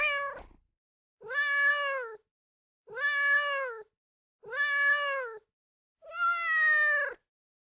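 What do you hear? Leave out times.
Recorded cat meows played from a cat-sounds phone app.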